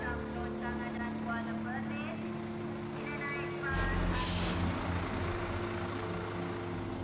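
Large coach engines idling with a steady low rumble, and a loud hiss of air brakes being released about four seconds in, lasting under a second, as the rumble deepens.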